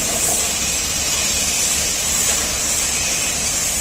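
Steady, low-level outdoor background noise: a constant hiss with an unsteady low rumble beneath it.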